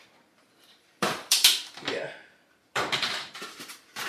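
Aluminum foil being pulled off the roll and crinkled, in two noisy rustling bursts about a second and a half apart.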